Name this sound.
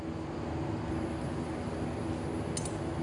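metal tools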